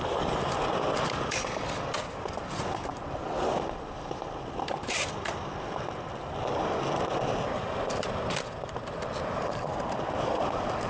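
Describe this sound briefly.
Skateboard wheels rolling on concrete, the rolling noise swelling and fading. Sharp clacks of the board popping and landing cut in a dozen or so times.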